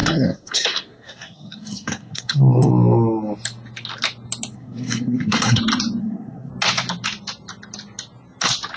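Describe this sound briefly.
Typing on a computer keyboard.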